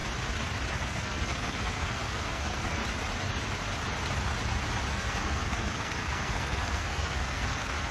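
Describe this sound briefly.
Steady rain hiss, even and unbroken.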